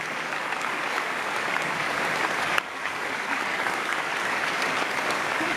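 A large audience applauding, a steady dense patter of many hands clapping, with a brief dip about two and a half seconds in.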